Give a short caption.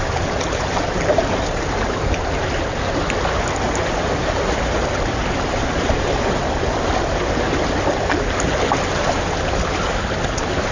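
Steady wash of sea water lapping, with a few faint clicks.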